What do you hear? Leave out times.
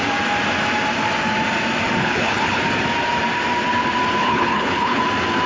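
EN57AKM electric multiple unit pulling away from the platform: an electric whine from its traction drive rises in pitch as it picks up speed.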